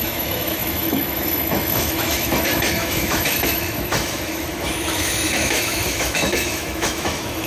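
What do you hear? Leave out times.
LHB passenger coaches rolling past close by: a steady rumble of wheels on rail.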